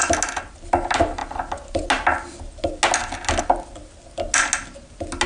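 Light, irregular clicks and rustles, roughly one or two a second, as red floss is wrapped by hand around the hook shank of a fly held in a tying vise.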